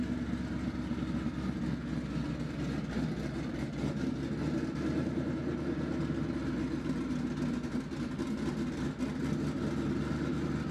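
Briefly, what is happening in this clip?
Twin-turbocharged Ford 4.6-litre two-valve V8 idling steadily through open downpipes, so the exhaust is unmuffled.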